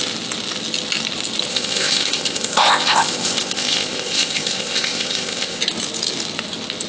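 Langoustine tail and pumpkin pieces sizzling in oil on a steel plancha, a steady crackle of fine spatter. Light clicks of metal tweezers turning the pumpkin pieces, with a louder crackle about two and a half seconds in.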